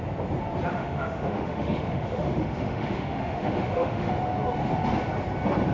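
Steady running rumble of the Kintetsu Blue Symphony electric train heard from inside the passenger car as it travels along the line.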